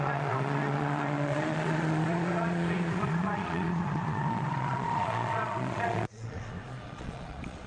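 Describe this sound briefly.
Several banger racing cars' engines revving hard at once, their notes rising and falling as they race round the oval, with tyre noise.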